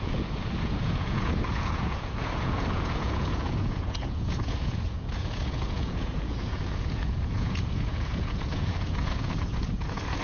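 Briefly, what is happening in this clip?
Mountain bike descending a rocky dirt trail: steady wind rumble on the camera microphone, with the crunch of tyres on loose gravel and many clicks and knocks as the bike rattles over stones.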